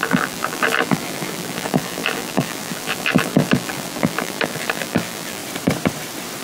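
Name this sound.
stylus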